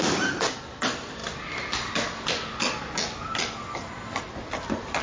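Quick footsteps of shoes on a paved walkway, about three steps a second.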